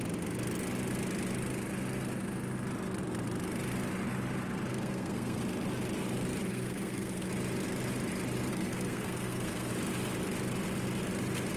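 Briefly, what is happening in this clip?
Murray lawn mower's engine running steadily under load while bagging leaves.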